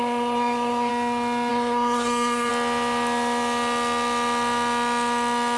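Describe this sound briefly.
Stationary thickness planer running with a steady whine.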